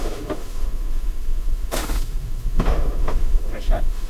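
Wind rumbling on the microphone, broken by two sharp cracks about two and three seconds in, the second ringing briefly.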